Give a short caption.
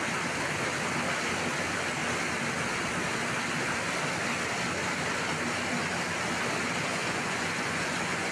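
Kubota corn harvester running at work, its engine and corn header gathering stalks in one loud, steady mechanical din with a rushing hiss.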